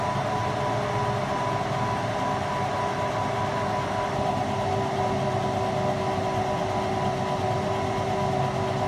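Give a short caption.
CO2 laser engraver running an engraving job on two-tone plastic.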